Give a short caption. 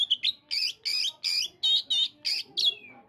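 Oriental magpie-robin singing.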